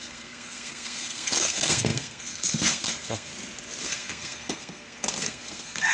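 Kitchen knife scraping and slicing through packing tape and plastic strapping on a cardboard box, in irregular scratchy strokes. Near the end a rooster crows, loudly.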